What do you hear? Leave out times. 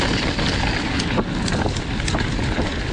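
Wind rushing over the camera microphone and knobby tyres rolling over dirt singletrack during a fast mountain bike descent, with scattered small clicks and rattles from the bike.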